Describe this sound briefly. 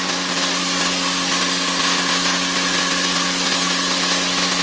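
Stanley SXPW22E electric pressure washer running: its motor and pump hum steadily under the hiss of the water jet striking a garage door.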